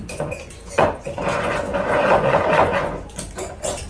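A mixing tool clattering and clinking rapidly against a glass test tube as a liquid mixture is whisked vigorously, with a sharp knock about a second in.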